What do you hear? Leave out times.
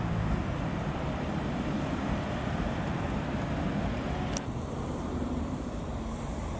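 Tram running with a steady rumble of motors and wheels.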